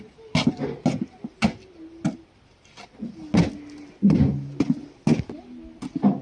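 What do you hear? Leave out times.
Irregular knocks and clatter, about a dozen strikes.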